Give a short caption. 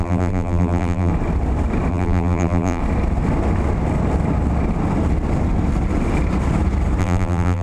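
Steady, loud cabin noise of an Airbus A380 on its takeoff roll, its four turbofan engines at takeoff thrust, heard as a deep, even rumble inside the passenger cabin.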